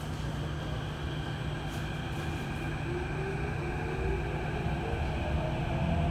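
Cabin noise of a Kawasaki-Sifang CT251 metro train pulling away from a station: a steady low hum and running noise, with a traction motor whine rising in pitch from about halfway through as the train speeds up.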